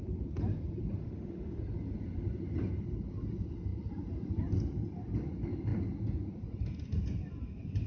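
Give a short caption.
Steady cabin rumble of a Ryanair Boeing 737 in flight with its flaps extended, descending: engine and airflow noise heard from inside the passenger cabin.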